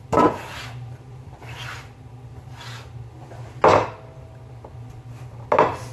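Kitchen handling noise close to the counter: three sharp knocks of things being handled and set down on the worktop, the loudest about four seconds in and the last a quick double, with faint rubbing between them. A low steady hum runs underneath.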